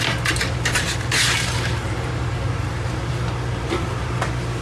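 Kitchen tongs clacking and scraping on a metal sheet pan as roasted butternut squash pieces are picked up and dropped into a food processor bowl. There is a cluster of clicks and a short clatter in the first two seconds, then two faint clicks near the end, over a steady low hum.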